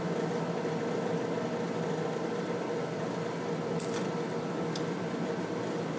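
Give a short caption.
Steady ventilation hum filling a small room.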